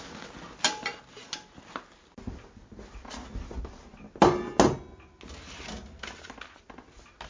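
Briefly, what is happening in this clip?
Camping gear being handled: rustling at a fabric gear bag and scattered knocks and clinks of metal cookware and stove parts.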